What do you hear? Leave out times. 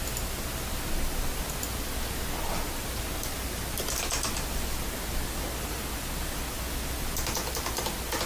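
Computer keyboard keys tapped in a few short runs.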